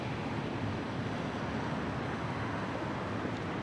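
Steady rushing noise of city street traffic, even and unbroken throughout.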